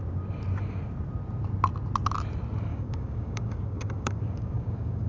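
Light clicks and scrapes of a small Phillips screwdriver turning out the screen-bezel screws of a laptop, sharpest about two seconds in, over a steady low hum.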